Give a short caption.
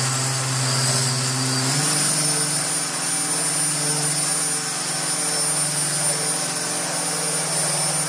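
Dual-action orbital polisher running steadily with its pad pressed on car paint, compounding out scratches.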